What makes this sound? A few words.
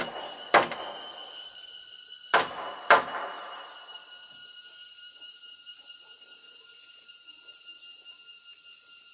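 wood knocking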